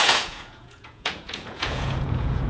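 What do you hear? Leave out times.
Clicks.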